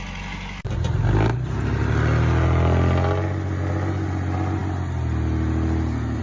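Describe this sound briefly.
Komatsu D20P bulldozer's diesel engine working.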